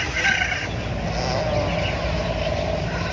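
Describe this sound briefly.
Chickens clucking and calling.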